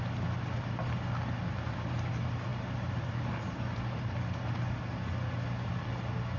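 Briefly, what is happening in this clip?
A wooden spatula stirring simmering mung bean soup in a wide pan, with scattered clicks of the spatula against the pan, over a steady low hum.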